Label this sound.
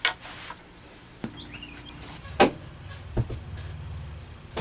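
power drill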